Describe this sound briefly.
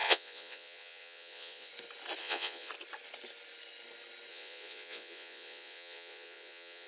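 Breaded salmon croquettes shallow-frying in hot oil in a skillet.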